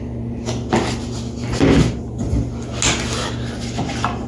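Cardboard box being set down and opened by hand: a few short knocks and scrapes, the loudest about one and a half seconds in, as the box meets the table and its flap lid is pulled open.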